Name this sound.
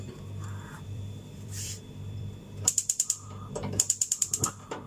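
gas stove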